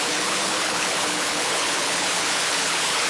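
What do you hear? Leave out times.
Multi-engine modified pulling tractor with supercharged engines at full throttle, dragging the weight-transfer sled down the track. Very loud, a dense engine roar that holds steady throughout.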